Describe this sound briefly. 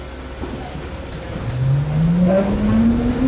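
Mizuma Railway 1000 series electric train pulling away.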